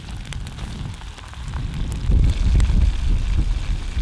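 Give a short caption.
Wind rumbling heavily on the microphone over the sizzle of oil deep-frying breaded pike fillets in a pan over a campfire.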